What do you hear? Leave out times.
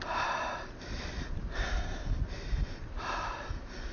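A cyclist breathing hard from the effort of a steep climb.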